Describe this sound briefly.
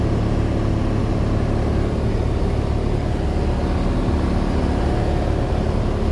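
Cessna 182's piston engine and propeller droning steadily in cruise, heard inside the cabin.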